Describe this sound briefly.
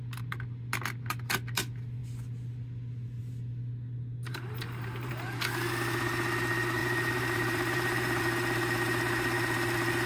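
Telex Copyette 1 & 3 cassette duplicator: a few sharp clicks as the master cassette is pushed into its slot.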